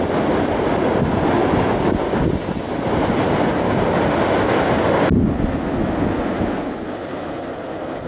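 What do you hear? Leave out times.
Gusty storm wind buffeting the microphone over the sound of heavy surf breaking below the cliffs.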